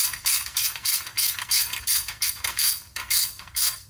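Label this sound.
ratchet wrench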